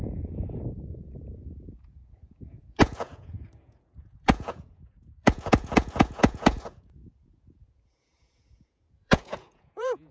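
Bersa .380 ACP semi-automatic pistol firing, loud: a single shot about three seconds in, another a second and a half later, then a rapid string of about seven shots, and one last shot near the end.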